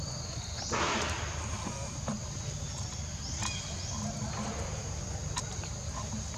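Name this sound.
insects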